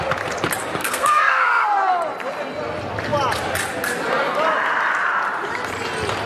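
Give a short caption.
Sabre fencing exchange in a large hall: footfalls on the piste and sharp clicks of blades, with voices around the hall.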